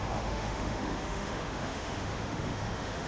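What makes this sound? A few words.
road traffic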